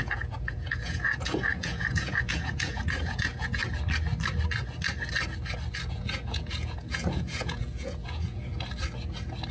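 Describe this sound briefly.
Hand work on a Jeep's dash parts.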